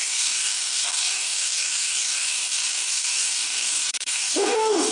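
Water running steadily from a Moen kitchen faucet spout into the sink as a steady hiss, the spout freshly resealed with a new O-ring and gasket. Near the end a short voice sounds, and then the sound cuts off suddenly.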